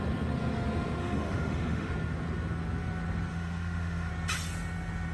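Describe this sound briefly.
Heavy diesel earthmoving machinery (dump truck or bulldozer) running with a steady engine note.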